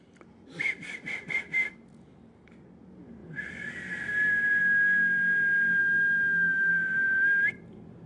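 Whistling: five short high notes in quick succession, then one long held note with a breathy hiss that drops slightly in pitch just before it stops.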